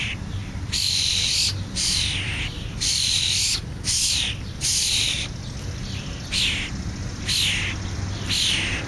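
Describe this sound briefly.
Young European starlings calling.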